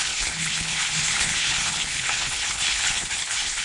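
Sliced green chillies and garlic sizzling steadily in hot mustard oil in a kadhai, with a few light scrapes and taps of a metal spatula stirring them.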